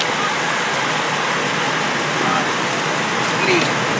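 Steady roadside background hiss with faint voices of people talking now and then.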